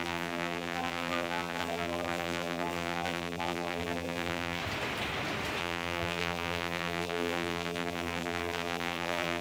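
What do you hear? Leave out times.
Steady rain falling, an even, unbroken patter of drops that neither builds nor fades.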